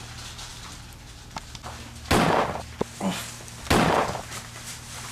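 Two loud bangs, about a second and a half apart, each followed by a short rough tail, over a steady low hum.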